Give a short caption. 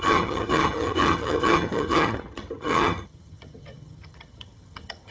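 Quick rhythmic strokes of a hand rasp or file cutting a wooden table leg held in a bench vise.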